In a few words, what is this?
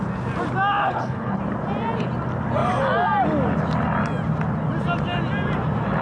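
crowd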